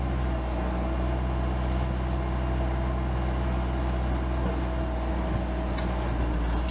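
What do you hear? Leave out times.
Bobcat S185 skid-steer loader's turbocharged diesel engine running steadily while it powers a 911 backhoe attachment digging, with a steady whine over the engine note.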